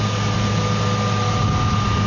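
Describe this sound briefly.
John Deere 200 excavator's diesel engine running steadily under load as it digs, with a steady high whine over the engine note.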